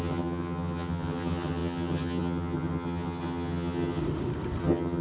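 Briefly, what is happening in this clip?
Eurotram tram running.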